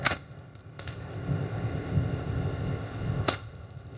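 High-voltage arc cracking across a screwdriver-tip spark gap fed by a Ruhmkorff induction coil and microwave-oven transformer: three sharp snaps, one just after the start, one about a second in, and a much louder arc near the end. A steady electrical buzz from the running coil sits underneath.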